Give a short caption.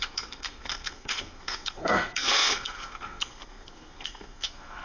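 Close-miked eating of kimchi stew: wet chewing and mouth clicks, with a spoon tapping a bowl.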